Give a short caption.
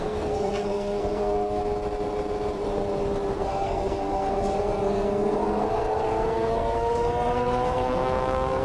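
Sport motorcycle engine running at highway cruising speed over a steady rush of wind noise.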